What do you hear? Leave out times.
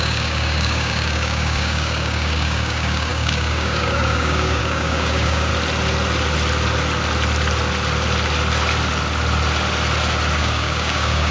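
Workboat's twin outboard motors running steadily at low speed as the boat pulls away across the water.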